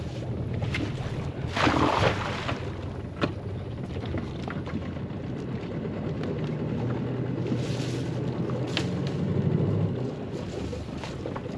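A cast net thrown from a small boat lands on the water with a brief splashy rush about one and a half seconds in. The net and its hand line are then hauled back aboard, with short watery swishes, over a low steady hum.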